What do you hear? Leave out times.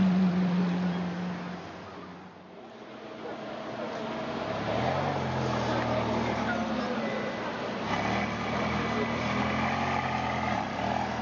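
Supercar engines running on a busy street over several short cuts, with crowd voices in the background.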